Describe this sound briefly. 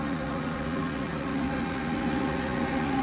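Makino A55 horizontal machining center standing powered up but idle: a steady hum of its running pumps and cooling fans, with several steady tones over a low rumble.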